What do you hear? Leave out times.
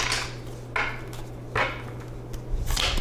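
A deck of tarot cards being shuffled by hand.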